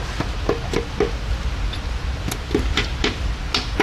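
Light taps on the cap of a BMW S54 connecting rod, knocking its top and bottom to break the fracture-split cap free from the rod. About a dozen sharp taps come in two bursts, each with a short ring, and the last, near the end, is the loudest.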